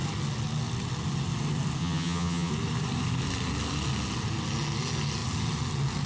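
Engines of several compact demolition derby cars running and revving together, a loud, steady rumble.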